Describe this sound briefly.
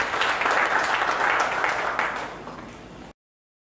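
Audience applauding.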